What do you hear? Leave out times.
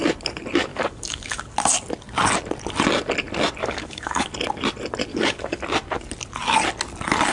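Close-miked eating sounds: a person biting and chewing crunchy food.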